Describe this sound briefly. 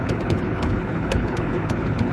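Typing on a MacBook Pro laptop keyboard: scattered, irregular key clicks over a steady rushing background noise.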